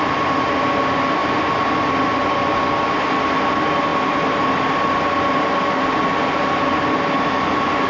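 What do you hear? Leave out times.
Old Axelson gear-head engine lathe running steadily, its geared headstock giving a constant pitched hum over the machine noise.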